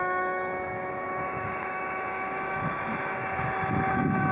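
RC model F-22 Raptor's motor whining steadily at one pitch as it flies overhead, fading slightly and then growing louder toward the end. It is working hard: barely enough thrust to keep the model flying.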